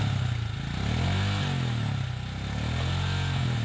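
Royal Enfield Himalayan's 411 cc single-cylinder engine idling through its exhaust. It is blipped twice, about a second in and again about three seconds in, the pitch rising and dropping back each time.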